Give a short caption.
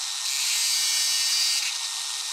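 Cordless angle grinder with a cut-off disc cutting through rusty steel U-bolts.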